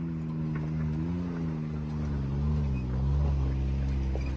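Can-Am side-by-side engine run at low revs under light, varying throttle as it crawls up a rocky ledge. The pitch rises and falls gently with each push of the throttle.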